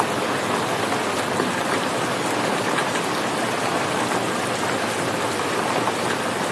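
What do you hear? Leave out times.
Steady rain falling on leafy foliage, with a few louder single drops standing out.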